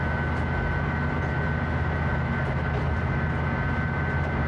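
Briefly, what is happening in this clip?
Diesel railcar of the Hitachinaka Seaside Railway running steadily along the line: a constant engine drone with wheel and rail noise and occasional faint clicks.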